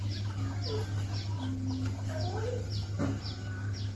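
A bird chirping over and over, short high falling chirps about twice a second, with a few lower clucking calls, over a steady low hum.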